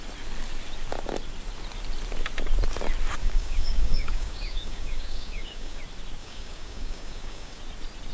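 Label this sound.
footsteps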